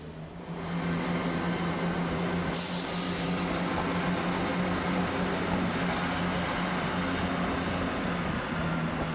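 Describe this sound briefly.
Passenger train passing close by: a loud, steady rumble of wheels on rail with a steady hum.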